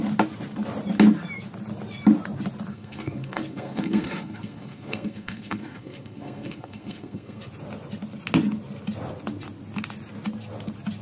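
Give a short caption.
Handling noise of a leatherette headphone earpad being pressed and tucked onto its plastic ear cup: scattered soft clicks, taps and rubbing.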